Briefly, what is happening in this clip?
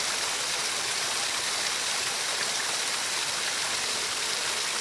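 A forest stream and small waterfall running with a steady rush of water.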